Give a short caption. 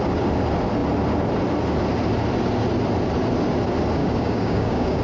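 Steady in-flight cockpit noise of a jet fighter: engine and airflow rush heard from inside the cockpit.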